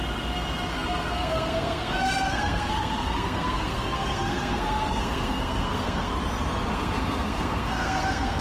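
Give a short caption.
Electric commuter train accelerating away from the platform, its traction motors whining in several rising tones over the rumble of wheels on rail.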